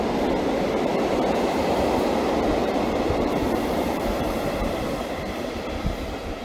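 Freight train of covered wagons rolling past: steady rumble and rattle of steel wheels on rail, with a couple of low knocks near the end as the sound begins to fade.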